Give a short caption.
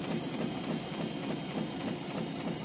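Metal-die paper-roll punching machine running steadily, making paper strainers: a fast, even mechanical clatter of repeating strokes.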